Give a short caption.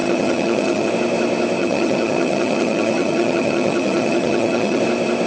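Industrial machinery running steadily: a constant mechanical hum with a high whine on top.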